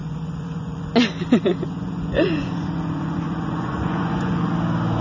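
A motor hums steadily at a low, even pitch, slowly getting louder.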